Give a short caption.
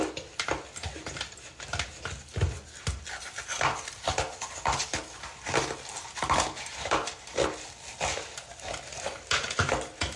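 Chunks of hardened baking soda crunching as they are bitten.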